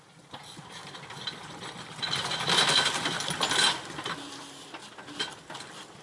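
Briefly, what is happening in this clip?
Hewitt aluminium boat lift rolling on its wheels down wooden planks into the lake.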